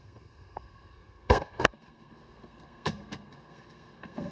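Heavy footsteps and knocks on the wooden companionway steps of an old wooden yawl as someone climbs down into the cabin: two pairs of sharp thuds, then a lighter one near the end.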